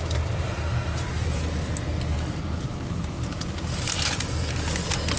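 Steady low rumble of a vehicle in motion, with a few light clicks about four seconds in.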